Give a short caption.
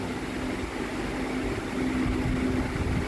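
Steady low hum over an even background hiss, like room noise from a fan or air conditioner.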